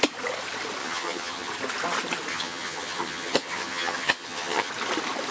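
Machete cutting at the spiny stalks of a salak palm: a few sharp cracks, one near the start and two louder ones in the second half, against a steady rushing hiss.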